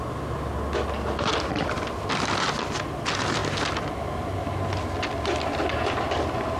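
Steady low room hum, with irregular clusters of short clicks and rustles in the first three quarters.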